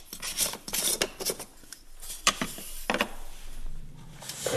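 A Porsche 981 Cayman S's plastic oil filler cap being twisted off and handled: a run of irregular clicks and light rubbing. A louder rustling sound comes near the end.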